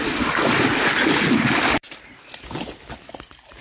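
Steady rushing water noise of a small boat moving along a flooded reed channel, cut off suddenly about halfway through. After that only faint scattered sounds.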